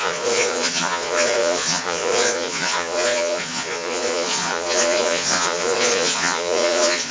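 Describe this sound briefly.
Electrolux LWI13 top-load washing machine agitating a load in water.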